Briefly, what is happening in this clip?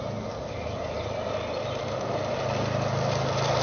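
Gauge 1 garden-railway model train running on metal track, its wheels rumbling on the rails and growing louder as it approaches.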